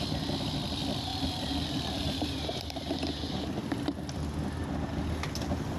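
Steady road and wind rumble picked up by a bicycle-mounted action camera as the bike rolls slowly in a group ride. A higher hiss fades out about three and a half seconds in, and a few short sharp clicks come in the second half.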